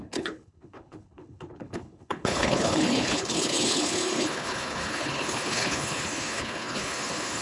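A few light clicks and taps of hands at screw terminals, then from about two and a half seconds in a cordless drill running steadily, boring through the sheet-metal wire trough.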